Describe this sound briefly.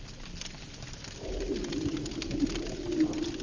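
Campfire crackling with scattered small pops over a soft hiss.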